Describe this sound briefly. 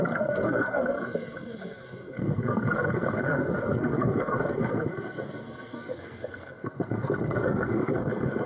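Scuba diver breathing through a regulator underwater.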